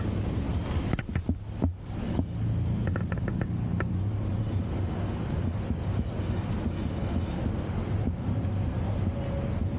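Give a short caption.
Tuk-tuk (auto-rickshaw) engine running steadily while riding slowly in street traffic.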